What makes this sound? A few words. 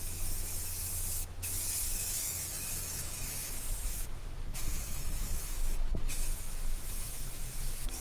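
spray can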